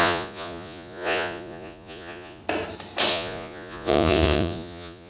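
A mixer grinder's power cord being handled and its plug pushed into a wall socket: a few light taps and rustles, the loudest, with a dull knock, about three-quarters of the way through. The motor is not yet running.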